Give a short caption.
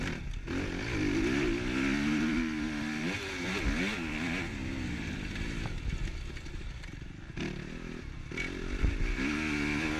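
Kawasaki KX250F motocross bike's four-stroke single-cylinder engine, heard from on the bike, revving hard and dropping back again and again as it is ridden around the track. The pitch climbs in several long rising runs and falls between them.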